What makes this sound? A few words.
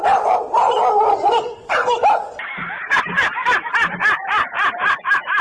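dog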